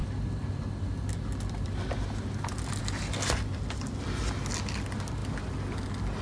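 Paper rustling and crinkling as a page of a picture book is turned by hand and a pop-up spread opens, with a sharp tap about three and a half seconds in. A steady low hum runs underneath.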